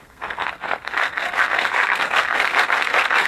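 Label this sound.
water sloshing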